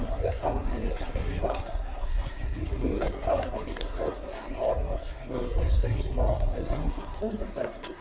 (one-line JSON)
{"title": "1.Albergaria dos Doze, Leiria, Portugal. After the concert (by A.Mainenti)", "latitude": "39.91", "longitude": "-8.63", "altitude": "77", "timezone": "Europe/Berlin"}